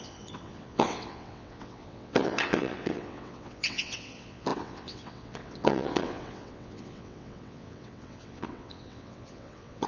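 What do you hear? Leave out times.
A long tennis rally on a hard court: sharp pops of the ball off the racquet strings.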